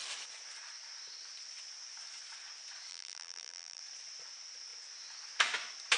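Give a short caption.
Steady high-pitched drone of forest insects, with scattered sharp knocks and clatters.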